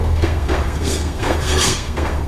3136 Rosa Parks
Rubbing ash from a house fire. Two condenser mics and a contact mic through a bullhorn.
Detroit, MI, USA